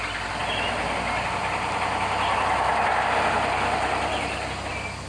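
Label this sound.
concrete mixer truck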